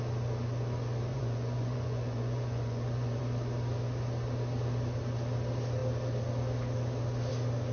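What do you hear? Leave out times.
Steady low hum with an even background hiss. A few faint clicks of wooden alphabet puzzle pieces being handled come through it.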